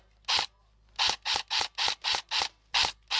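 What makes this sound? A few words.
airsoft gun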